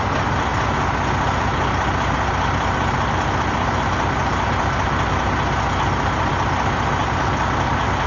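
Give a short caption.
Heavy diesel truck engine idling steadily, a constant low rumble with no change in speed.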